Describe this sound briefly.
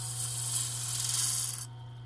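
Grizzly wood lathe running with a steady motor hum while a flat scraper cuts the inside of a spinning horn cup, a loud hissing scrape.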